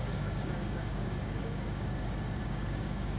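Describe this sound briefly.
Diesel engine idling steadily, an even low hum that does not change in pitch or level.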